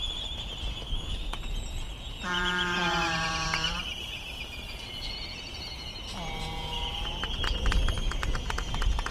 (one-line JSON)
{"title": "United States Minor Outlying Islands - Laysan albatross dancing ...", "date": "2012-03-13 03:20:00", "description": "Laysan albatross ... Sand Island ... Midway Atoll ... birds giving it the full display ... sky moos ... whistles ... whinnies ... preens ... flicks ... yaps ... snaps ... clappering ... open lavalier mics ... not yet light so calls from bonin petrels ... warm with a slight breeze ...", "latitude": "28.22", "longitude": "-177.38", "altitude": "9", "timezone": "Pacific/Midway"}